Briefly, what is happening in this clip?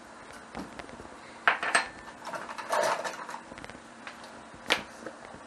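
Kitchen utensils clinking and knocking against dishes and a pan in a run of separate clinks.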